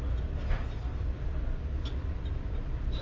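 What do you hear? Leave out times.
Steady low mechanical rumble.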